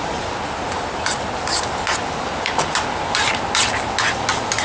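Metal spoon scraping and clinking against a steel canteen cup as pine needles are stirred and pressed down into hot water to steep. Short irregular scrapes start about a second in and come two or three a second.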